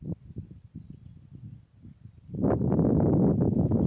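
Wind buffeting a phone's microphone outdoors: faint, irregular rumble at first, turning much louder and denser about two and a half seconds in.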